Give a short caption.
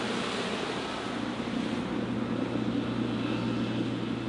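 Volvo Penta KAD32 diesel sterndrive of a passing sports cruiser running at speed.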